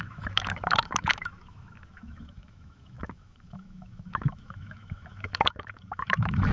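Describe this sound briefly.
Scuba regulator exhalations underwater.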